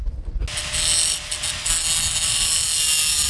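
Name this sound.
angle grinder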